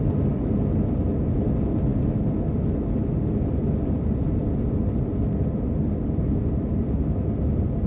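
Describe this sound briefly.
Jet airliner cabin noise during the climb after takeoff: the engines and rushing air make a steady, low-pitched drone, with a few faint steady tones above it.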